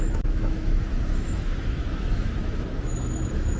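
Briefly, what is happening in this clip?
Steady low rumble of motor traffic on a city street.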